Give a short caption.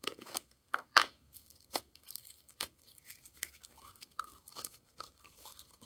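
Thick glossy slime squeezed out of a plastic bottle into a glass dish, with dense wet crackling and popping as air pockets burst.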